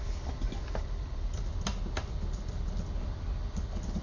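Typing on a computer keyboard, heard as a handful of separate sharp key clicks, over a steady low hum.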